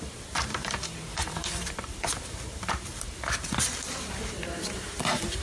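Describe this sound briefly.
Hands handling dot-grid journal paper pages.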